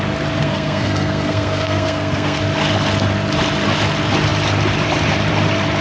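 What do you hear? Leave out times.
Engine of a small outrigger fishing boat running steadily under way: a constant hum, with wind and rushing water around it.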